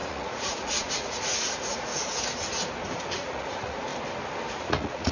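Expanded polystyrene (thermocol) packing rubbing and scraping against cardboard as it is pulled out of the box, hissy scrapes in the first half, then two knocks a little before the end.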